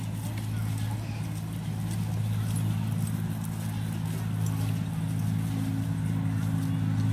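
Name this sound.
diesel locomotive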